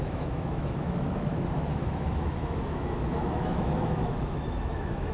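Steady low rumble of city street noise, swelling a little through the middle.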